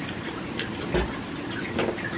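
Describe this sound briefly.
Eating sounds.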